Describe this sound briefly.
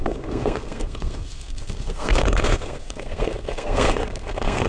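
Close-up crunching of a person biting into and chewing a block of coloured shaved ice, a grainy crumbling crackle.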